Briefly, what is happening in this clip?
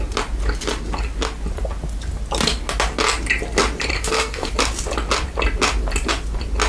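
Biting and chewing a chocolate-coated ice cream bar.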